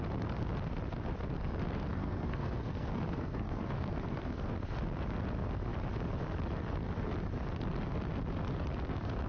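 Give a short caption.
Steady wind rush over the microphone on a moving BMW S1000XR motorcycle, with the engine running underneath.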